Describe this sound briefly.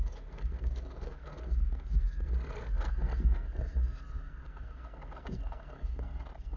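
Pen nib scratching across paper in many quick sketching strokes, with light taps and a low rumble from the desk underneath.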